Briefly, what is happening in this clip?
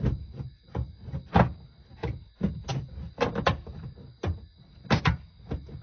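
Hand tool cutting a round hole through metal wall siding.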